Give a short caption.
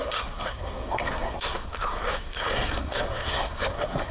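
Close-up chewing of crispy papad, with irregular sharp crunches over the sound of a full mouth chewing.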